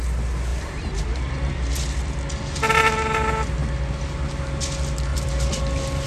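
Heavy diesel engine of a lifeboat launch and recovery vehicle running steadily, with a steady whine joining about one and a half seconds in. One short horn toot, under a second long, sounds about two and a half seconds in.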